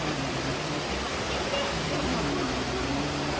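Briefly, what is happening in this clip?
Waterfall pouring into a pool below it, a loud, steady rush of water.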